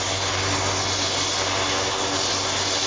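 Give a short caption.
Leonardo AW139 helicopter running on the ground with rotors turning: the high, steady whine of its twin Pratt & Whitney PT6C turboshaft engines over the rotor noise.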